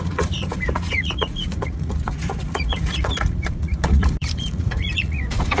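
Young chickens peeping in short, high chirps, with scattered light clicks.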